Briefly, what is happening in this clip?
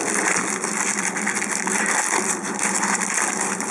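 Plastic shrink-wrap crinkling and crackling as it is torn and peeled off a stack of booster packs.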